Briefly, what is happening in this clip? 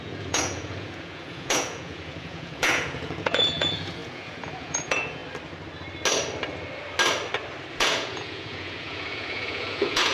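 Ball-peen hammer tapping on the steel pivot pin of an auto-rickshaw's front fork, seating the newly fitted pin.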